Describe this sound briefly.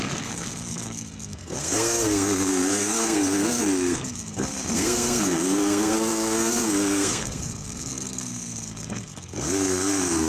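Motocross bike engine ridden hard.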